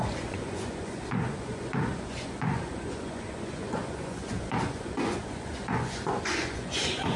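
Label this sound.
tennis ball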